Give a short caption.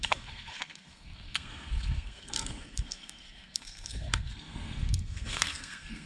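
Light handling sounds of a baitcasting rod and reel during a cast and retrieve: scattered small clicks and ticks over a low rumble of wind on the microphone.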